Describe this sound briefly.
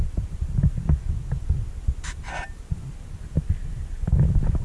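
Low, uneven rumbling and thumping on the camera's own microphone, typical of handling and wind buffeting as the camera is carried and panned.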